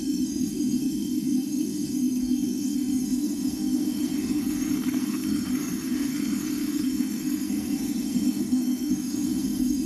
Gėlių g., Ringaudai, Lithuania - Gasbox hum
A humming gasbox near a "Maxima" store. Mid-recording the hum becomes considerably louder as more gas is being drawn. Some background traffic sounds can also be heard. Recorded from a point-blank distance with ZOOM H5.
Kauno apskritis, Lietuva, 20 April